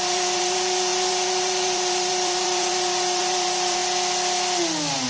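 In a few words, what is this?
electric motor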